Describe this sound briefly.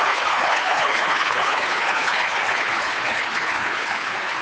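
Large convention-hall crowd applauding, starting suddenly and holding steady.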